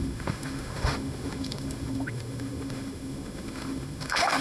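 Seawater lapping and trickling around a hand holding a small bream in the water at the boat's side, to revive it before release. A short splash comes about four seconds in.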